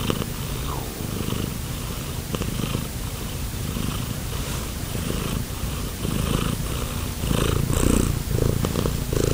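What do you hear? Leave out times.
Domestic tabby-and-white cat purring close to the microphone: a continuous low rumble with a regular pulse.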